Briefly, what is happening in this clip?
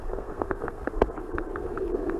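Muffled underwater sound through a camera microphone dunked in creek water.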